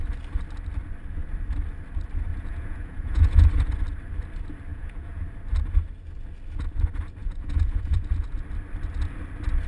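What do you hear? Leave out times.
Mountain bike riding down dirt singletrack, heard from the bike: tyres crunching over dirt and the bike rattling and knocking over bumps in an uneven, continuous stream. Wind rumbles heavily on the microphone throughout.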